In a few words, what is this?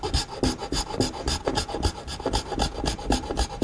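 wood scraper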